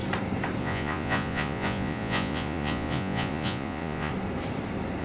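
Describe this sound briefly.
Chalk writing on a blackboard.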